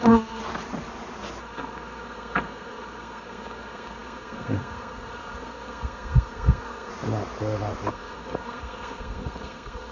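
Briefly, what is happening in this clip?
Honey bees from a freshly installed package buzzing around an open top bar hive, with a few sharp knocks of wooden top bars being handled.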